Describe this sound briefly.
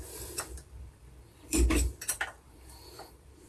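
Scattered sharp clicks and light knocks of a hand tool against a Homelite chainsaw's carburettor and housing as the carburettor is worked loose.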